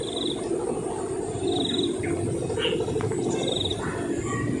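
Three short, high trilled chirps from a small calling animal, about one and a half to two seconds apart, over a faint low steady hum.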